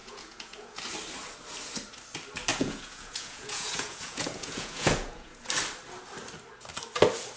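Corrugated cardboard shipping case being handled and lifted off a stack of boxes: cardboard scraping and rustling, with several sharp knocks, the loudest about six and a half seconds in.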